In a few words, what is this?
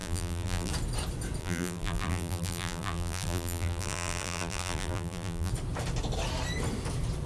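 room tone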